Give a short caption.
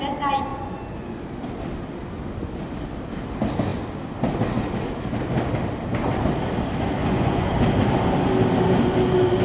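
Nankai Rapi:t limited express electric train pulling in and braking, its motor whine falling slowly in pitch as it slows.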